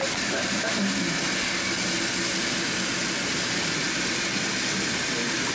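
Kitchen tap running steadily into a pot, filling it with water for boiling.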